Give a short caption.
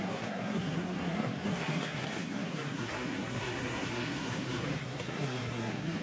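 Several racing quad (ATV) engines running and revving together as one dense, continuous engine noise whose pitch keeps rising and falling.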